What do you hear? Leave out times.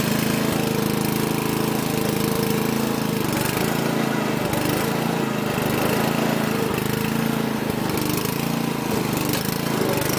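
Westwood ride-on mower's engine.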